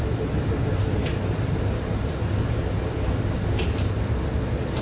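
Steady low rumble of a moving passenger train heard inside the carriage, the wheels running on the track, with a few short high clicks or rattles now and then.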